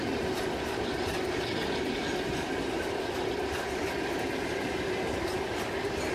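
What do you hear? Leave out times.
Covered hopper wagons of a departing freight train rolling past: steady wheel-on-rail noise with clicks over the rail joints and a thin wheel squeal.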